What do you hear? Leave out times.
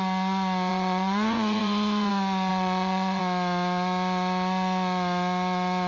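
Chainsaw running at full throttle through a tree trunk, its pitch steady with a few brief rises.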